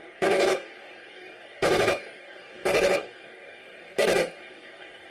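Panasonic portable radio tuned to the bottom of the AM band, its speaker giving a short loud buzz each time a button is pressed on an infrared TV remote: five buzzes about a second apart over steady AM static. The buzz is the radio picking up the remote's signal, the sign that the remote is working.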